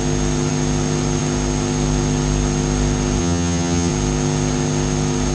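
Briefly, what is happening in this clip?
Steady electrical mains hum with a buzzy stack of overtones over constant hiss, with a faint thin high whistle; no programme sound, as from a blank stretch of videotape on playback.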